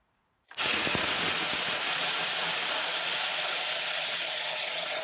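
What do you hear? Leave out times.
Two countertop blenders, a VAVA and a Ninja, running at once on low and grinding dry popcorn kernels into cornmeal.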